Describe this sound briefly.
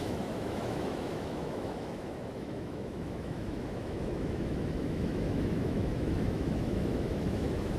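Ocean surf: a steady low wash of breaking waves that swells and eases, with a few brief hissing breaks of foam.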